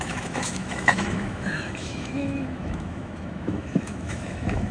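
Car running, heard from inside the cabin as it pulls away, with a sharp click about a second in and a light thump near the end.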